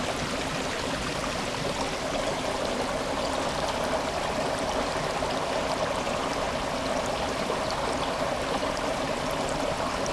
moss garden, Studenice, Slovenija - fluid moss garden, drops
2 August 2015, 20:06